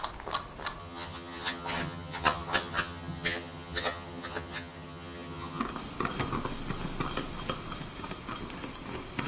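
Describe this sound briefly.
Close-up kitchen prep sounds around a glass mixing bowl.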